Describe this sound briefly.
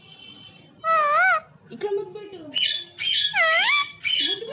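Pet parakeets calling.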